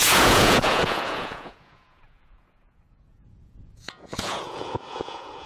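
High-power model rocket motor igniting at liftoff: a loud rushing blast that fades over about a second and a half as the rocket climbs away. About four seconds in comes a sharp crack and a second, quieter rocket blast that fades out.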